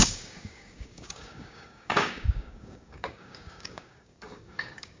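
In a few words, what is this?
air hammer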